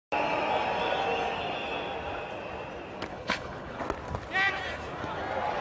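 Cricket bat striking the ball with a single sharp crack about three and a half seconds in, as the batsman flicks a delivery away for four, over steady background noise of the ground; a brief voice follows just after the hit.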